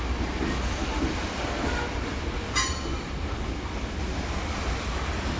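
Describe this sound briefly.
Passenger cars of a heritage train rolling past on the rails, a steady rumble of wheels on track.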